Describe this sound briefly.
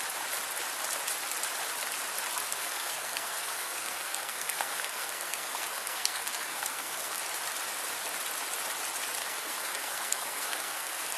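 Steady rain falling, an even patter with scattered individual drop ticks.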